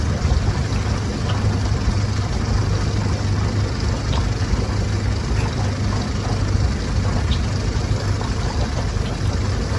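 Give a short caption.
Boat's outboard motor idling steadily, a low even hum, with a few faint light clicks over it.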